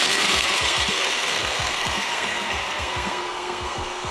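Electric hand blender with a chopper bowl running continuously, chopping green pistachios and sunflower oil into pistachio paste. Its steady motor and chopping noise gradually grows quieter.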